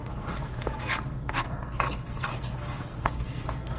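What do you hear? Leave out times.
Someone eating at the table: short clicks and knocks of utensils on dishes, and chewing, over a steady low hum.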